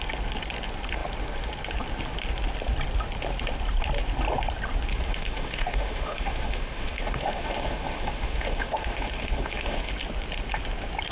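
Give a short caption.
Muffled underwater sound heard through the camera: a steady low water rumble with a constant scatter of small clicks and crackles.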